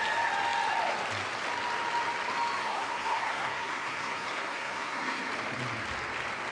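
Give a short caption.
Audience applauding steadily.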